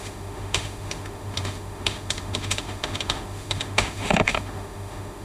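Computer keyboard being typed on: scattered single keystrokes as a password is entered at a login prompt, with a louder cluster of key strikes a little after four seconds in.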